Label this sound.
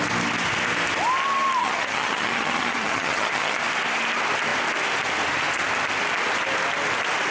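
applause, siren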